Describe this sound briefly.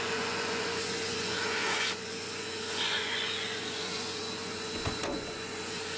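Numatic Henry canister vacuum cleaner running on carpet, a steady motor whine under the rush of suction.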